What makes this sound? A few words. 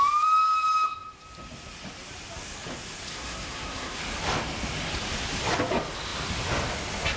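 steam locomotive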